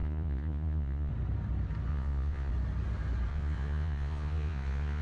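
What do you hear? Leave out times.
Dodge Viper SRT-10's 8.3-litre V10 engine and exhaust giving a loud, steady low rumble as the car drives, heard from inside the car along with road noise.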